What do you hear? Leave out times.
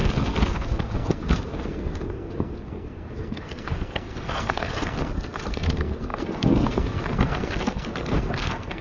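Enduro motorcycle on the move: rough engine and riding noise mixed with wind buffeting the microphone, with frequent short knocks and rattles.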